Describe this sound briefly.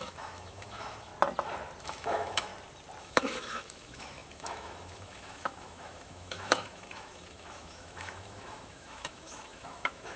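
Ladle stirring and scooping in a pot of simmering pork rib soup, with a dozen or so sharp clinks and knocks against the metal pot and a ceramic bowl over a steady faint bubbling.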